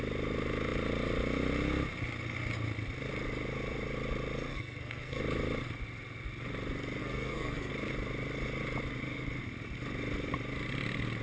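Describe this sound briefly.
Quad bike engine running while being ridden over a dirt track, the throttle repeatedly opened and eased off so that the engine note keeps rising and dropping back.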